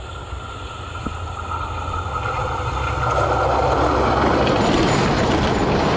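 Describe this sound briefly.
Bombardier Talent diesel multiple unit approaching and passing right over a rail-level camera: a rising rail hum and a ringing tone build up.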